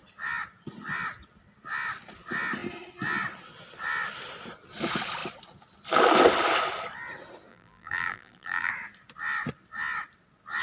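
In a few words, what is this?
crow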